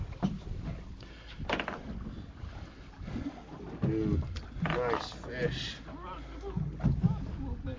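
Steady low wind noise on the microphone aboard an open boat at sea, with faint, indistinct men's voices and a few sharp knocks.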